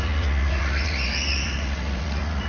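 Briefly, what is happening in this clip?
A vehicle engine running steadily outdoors, a low rumble with faint steady higher tones over it.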